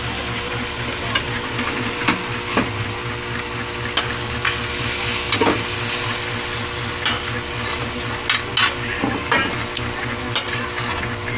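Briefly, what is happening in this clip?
Stir-fried vegetables sizzling in a stainless steel pan while a utensil stirs, scrapes and knocks against the pan.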